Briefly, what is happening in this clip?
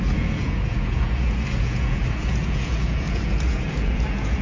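Steady low rumble of a car's engine and road noise heard from inside the cabin.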